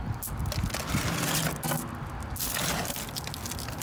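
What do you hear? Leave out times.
Aluminium foil crinkling and rustling as it is handled, with irregular small clicks and scrapes.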